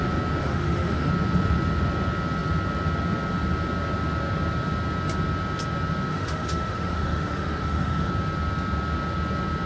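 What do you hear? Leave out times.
Inside the cab of an SNCF BB 27300 electric locomotive under way: a steady rumble of wheels on rails with a constant high whine, gradually getting quieter.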